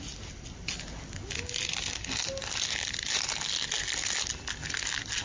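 Crinkling of a dirt-covered plastic lollipop wrapper being picked up and handled: a run of short, faint crackles that get louder about halfway through.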